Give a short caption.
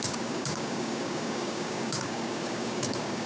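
Laptop keyboard being typed on slowly and one-handed: faint, scattered keystrokes at an uneven pace, with pauses between short runs of keys. A low steady hum sits underneath.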